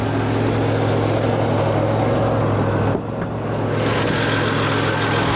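Buick Century station wagon's engine idling steadily. A sharp click and a second knock about three seconds in as the hood is unlatched and raised, after which the engine sounds brighter and fuller.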